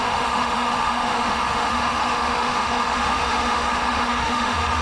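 Handheld electric heat gun running steadily, its fan blowing hot air as a constant rush with a steady hum underneath.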